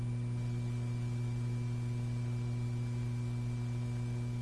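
Steady low electrical hum with a few fainter steady higher tones above it, over a light even hiss: the background hum of an old film soundtrack.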